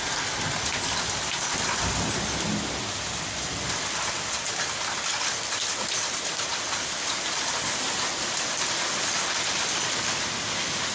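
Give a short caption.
Heavy rain mixed with hail falling, a dense steady hiss peppered with many sharp ticks of hailstones striking.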